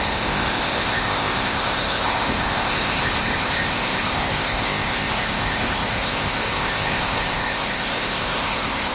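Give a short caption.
A steady, even hiss with a faint high-pitched hum running under it, unchanging throughout.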